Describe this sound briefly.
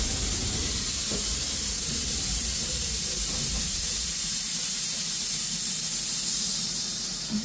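CNC mill spindle turning a small ball endmill at 8000 rpm with a steady hum, under the loud hiss of a tap-water coolant mist spraying from a nozzle onto the cut in stainless steel.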